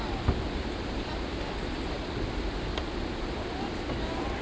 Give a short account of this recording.
canou drivers on the lippe, here a specially prepared piece of the river, soundmap nrw - social ambiences and topographic field recordings